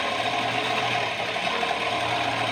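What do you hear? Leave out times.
A boat's engine running steadily, a continuous mechanical drone with a clattering edge that does not change.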